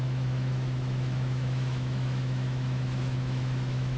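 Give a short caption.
Motorboat's engine running steadily under way, a constant hum, with water rushing along the hull and wind on the microphone.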